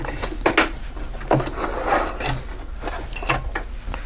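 A home sewing machine being handled after a basting seam: several sharp clicks about a second apart, with the rub of cotton fabric as the stitched strip is drawn out from under the presser foot.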